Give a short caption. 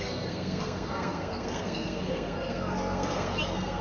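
Badminton play echoing in a large indoor hall: scattered sharp racket strikes on shuttlecocks, mixed with players' voices and a steady low hum.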